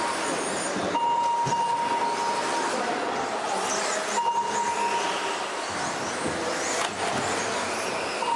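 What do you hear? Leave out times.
Radio-controlled off-road model cars racing, a steady mix of motor and tyre noise.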